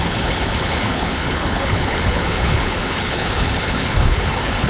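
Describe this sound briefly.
Steam tank locomotive at the platform giving off a steady hiss of steam, with a few low thuds.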